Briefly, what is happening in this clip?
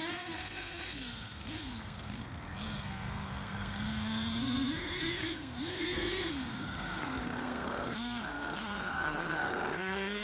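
HPI Savage RC monster truck's small nitro two-stroke engine running under the throttle as the truck is driven, revving up and down over and over in rising and falling whines. The engine is still cold and only slowly warming up.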